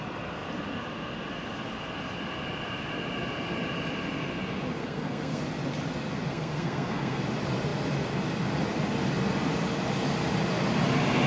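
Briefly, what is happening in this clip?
Nishitetsu electric train approaching the platform and growing louder, with a steady high whine.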